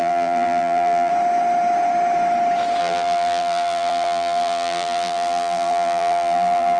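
Handheld electric sander with a vacuum dust-extraction hose, running steadily with a high, constant whine and a hiss of air. From about three seconds in, a brighter rasping hiss joins as the pad works against the wooden railing.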